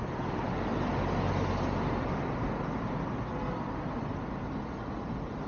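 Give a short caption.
City road traffic.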